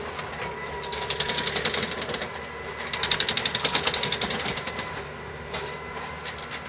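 Rail track maintenance machine working on the track: two bursts of rapid mechanical clatter, each lasting a second or two, over a steady machine whine, with a few single clicks near the end.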